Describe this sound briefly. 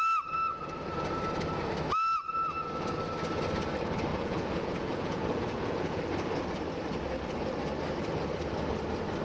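CFR class 60 (060-DA) diesel-electric locomotive running light, its Sulzer twelve-cylinder engine growing louder as it draws close.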